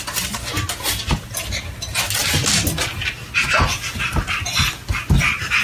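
Dog-like panting: short, breathy huffs coming in irregular runs, with a soft low thump about five seconds in.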